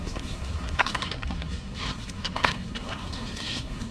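Footsteps on dry leaf litter, then shoes scuffing and scraping against tree bark as a person climbs the trunk: irregular short scrapes and rustles.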